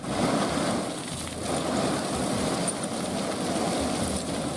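Gravel and oil palm fruit bunches sliding and pouring out of a tipped dump truck bed onto the road, a continuous rushing clatter, with the truck's engine running underneath.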